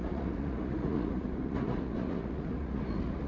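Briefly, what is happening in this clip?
Running noise of a Moscow Metro 81-760/761 'Oka' train car under way, heard from inside the car: a steady low rumble of wheels on rail. A few sharp clicks stand out, spread through it.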